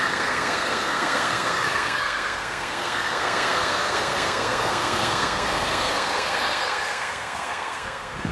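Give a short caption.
Electric-hauled freight train of container and tank-container wagons passing close by, wheels rolling and clattering on the rails.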